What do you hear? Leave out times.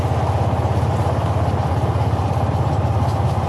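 Vehicle engine running steadily while travelling, an even low pulsing engine note with road and wind noise over it.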